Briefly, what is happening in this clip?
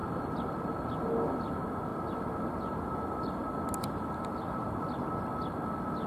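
Bombardier CRJ-100ER regional jet flying low on approach.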